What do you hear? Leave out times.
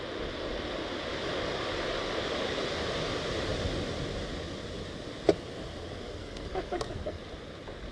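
Small sea waves breaking and washing over a pebble-and-rock beach.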